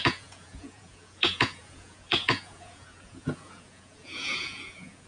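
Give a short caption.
Computer mouse clicking.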